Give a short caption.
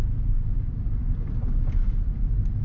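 Steady low rumble of a car driving, its engine and tyres on the road, heard from inside the cabin.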